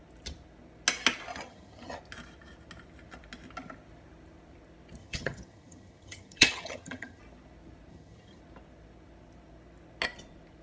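Metal ladle clinking and scraping against the rims of a pressure cooker and a steel pot as boiled beef bones are ladled from one to the other. There are several sharp clinks, the loudest about six and a half seconds in.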